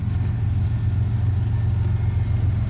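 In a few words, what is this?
freight train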